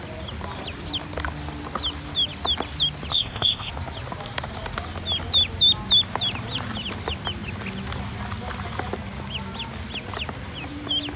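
A group of ducklings peeping: quick runs of short, high, falling peeps, loudest about five and a half seconds in and again near the end.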